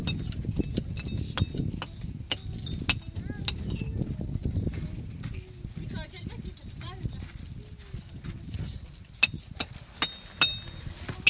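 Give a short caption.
A small hand pick chipping at a packed-earth cave wall: irregular knocks and scrapes as dirt is loosened, over a steady low rumble.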